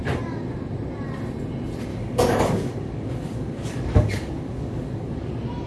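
Kitchen cleaning handling sounds: a few light clicks of things being moved, a brief scrape about two and a half seconds in, and a sharp knock a little later, over a steady low hum.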